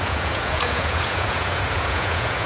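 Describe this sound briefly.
Shallow river water running over rocks and stones, a steady rushing hiss with a constant low rumble underneath.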